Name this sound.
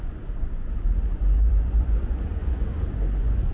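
traffic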